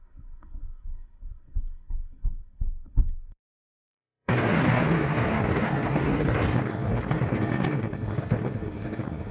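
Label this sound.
motorcycle wind noise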